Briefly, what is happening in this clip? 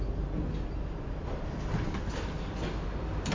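Lisbon Metro carriage rumbling steadily as the train comes to a stop.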